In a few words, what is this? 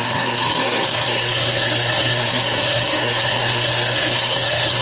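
machinery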